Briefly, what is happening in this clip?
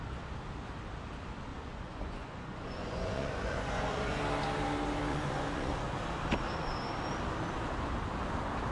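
City street traffic heard from a moving bicycle, under a steady low rumble.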